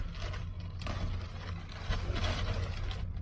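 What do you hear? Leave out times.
Plastic wrapping rustling and crinkling while a compressed mattress is unwrapped and handled, in uneven bursts with a few short breaks, over a steady low hum.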